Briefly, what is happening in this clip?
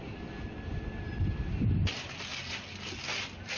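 A few dull thuds.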